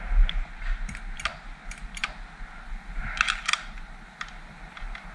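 Light, irregular metal clicks and taps of small parts and hand tools while a motorcycle's handlebar lever mount is being fitted and hand-tightened, with a short quick run of clicks about three seconds in.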